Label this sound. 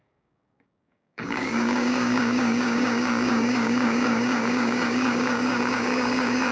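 blender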